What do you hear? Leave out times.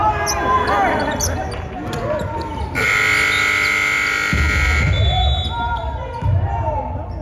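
Basketball being dribbled and bouncing on a hardwood gym court, with players and spectators calling out, all echoing in a large sports hall.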